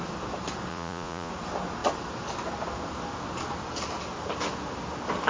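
A scattered series of light clicks and ticks over a steady hiss, with the loudest click about two seconds in and a quick cluster near the end.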